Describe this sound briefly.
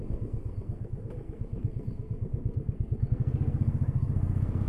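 Royal Enfield Classic 350's single-cylinder engine thumping as the bike rides slowly.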